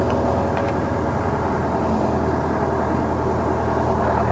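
Dockside crane's engine running steadily as it unloads: an even machine drone with a low, constant hum.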